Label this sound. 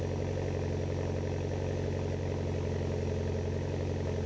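car exhaust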